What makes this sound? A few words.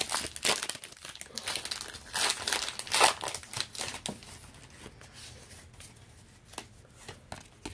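foil wrapper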